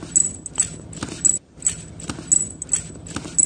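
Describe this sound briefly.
Walking plush pony toy running.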